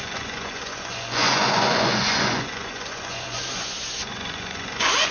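Aerosol spray can hissing in three short bursts over a steady rushing background. The loudest burst comes about one and a half seconds in, a thinner, higher one about three and a half seconds in, and a brief one near the end.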